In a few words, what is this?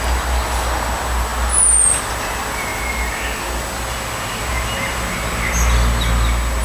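bird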